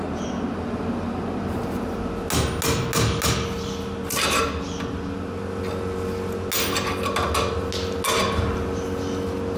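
Hammer blows on a steel pin punch driving the handle pins out of a rusty karambit held in a bench vise: four quick sharp metallic taps about two seconds in, a couple of softer ones, then another run of taps about six and a half seconds in that ends with the hardest strike. A steady low hum runs underneath.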